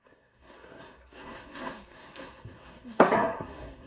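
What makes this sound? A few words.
slurping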